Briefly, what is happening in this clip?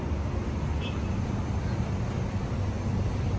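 Steady low rumble of running machinery.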